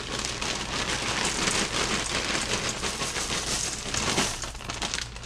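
Dry extra-broad egg noodles pouring out of their bag into a skillet of meatballs: a dense rattling patter of many small pasta pieces landing, thinning out over the last second.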